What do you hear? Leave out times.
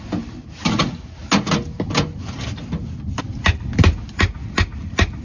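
Scattered knocks and handling of firewood.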